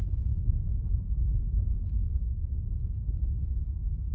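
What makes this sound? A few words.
vehicle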